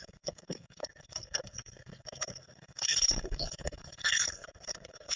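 Birds feeding at seed feeders: scattered clicks and clinks of beaks and claws on the feeders, with three short louder scraping rattles in the second half.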